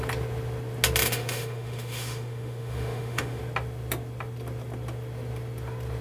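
Small Phillips screwdriver backing tiny screws out of a blood pressure monitor's circuit board: faint, irregular clicks and ticks of metal on screw heads and plastic, over a steady low hum.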